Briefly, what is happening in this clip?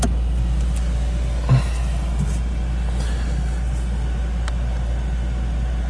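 Car engine idling steadily, heard from inside the cabin, with a few short sharp clicks.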